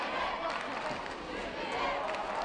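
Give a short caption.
Arena crowd during a kickboxing bout: many overlapping voices shouting and cheering, none of it clear speech. A few sharp thuds are heard as blows land.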